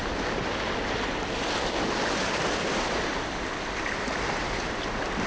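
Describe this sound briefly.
Sea waves washing onto the shore.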